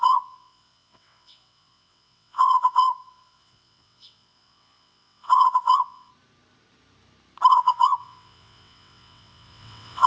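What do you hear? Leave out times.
Zebra dove (perkutut) singing its cooing call, the call of a competition-class bird.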